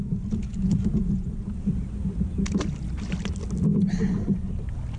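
Steady low water rumble around a kayak, with clicks and knocks from handling a deeply hooked fish. A brief splash about four seconds in as the fish is let back into the water.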